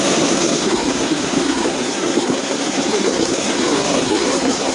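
Boat motor running steadily under a continuous rushing hiss.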